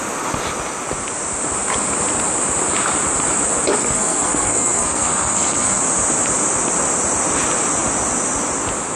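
Cicadas droning in the trees: a steady high-pitched buzz that swells about a second in and eases near the end. Light footstep clicks come through, with one louder knock about three and a half seconds in.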